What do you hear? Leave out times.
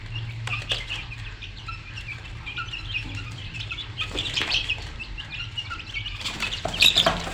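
A flock of birds chirping and calling continuously over a steady low hum.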